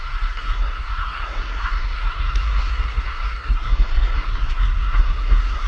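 Wind rumbling on the microphone over faint splashes and drips from a paddleboard paddle working calm sea water.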